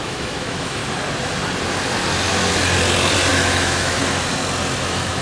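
A motor vehicle passes close by on the street, its engine rumble and tyre noise swelling to a peak about three seconds in and then fading, over steady city background noise.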